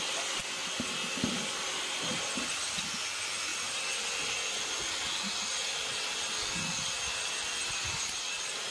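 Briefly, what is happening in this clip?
Shears cutting through a sheep's fleece: a steady, noisy cutting sound with a constant high whine underneath and a few faint knocks.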